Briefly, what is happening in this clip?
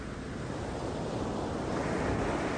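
Sea waves breaking on a beach, the surf swelling and ebbing.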